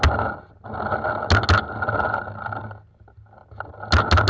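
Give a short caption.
Paintball markers firing, sharp pops in irregular quick clusters over a rough steady rushing noise.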